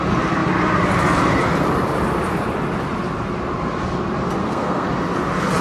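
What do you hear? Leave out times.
Outdoor carnival ambience.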